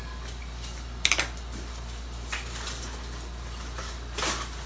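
Groceries being unpacked by hand from a cardboard box: short rustles and knocks about a second in and again near the end, over a steady low hum.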